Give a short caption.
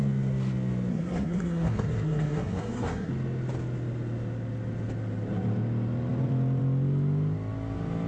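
Yamaha R1 sportbike's inline-four engine at racing speed.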